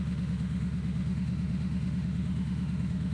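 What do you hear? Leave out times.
Ford Crown Victoria's 4.6-litre two-valve V8 idling through long-tube headers with the electric exhaust cutout open, a steady, evenly pulsing low exhaust rumble with no revving.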